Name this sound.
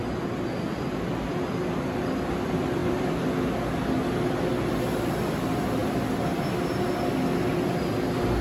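train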